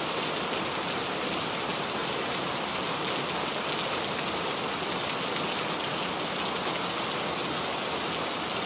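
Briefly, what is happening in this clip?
Steady rain pattering on a truck cab's windshield, heard from inside the moving cab as an even hiss with fine drop speckle.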